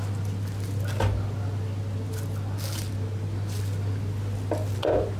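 Broccoli florets being set down one by one on a wooden cutting board: a light click, a soft rustle, and a louder thump about four and a half seconds in, over a low steady hum.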